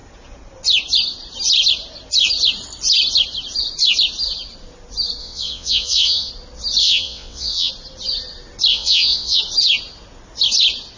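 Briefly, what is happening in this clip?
House sparrow chirping: a long run of short, sharp chirps in bouts of several, with brief pauses between bouts.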